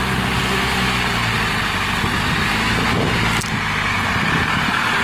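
A four-wheel drive's engine running steadily under a constant hiss, with one sharp click about two-thirds of the way through.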